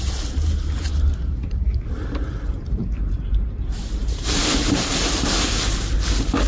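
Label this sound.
plastic bag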